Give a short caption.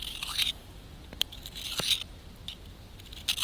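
Fixed-blade knife being sharpened on a small hand-held sharpening plate from a wallet sharpener: a series of short scraping strokes, some single and some in quick pairs.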